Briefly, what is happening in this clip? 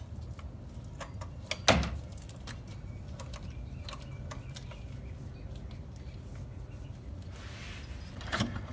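Hand tools and metal parts clanking and knocking while a power steering pump's bottom mounting bolt is removed and the pump is pried off the engine.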